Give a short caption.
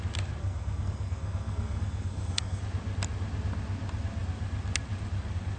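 Steady low rumble of a Boeing 777-300ER's GE90-115B jet engines heard from far below at cruising altitude, with scattered sharp clicks throughout.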